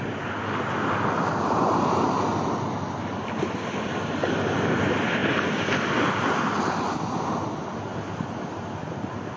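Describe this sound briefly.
Small waves breaking and washing up a sandy beach.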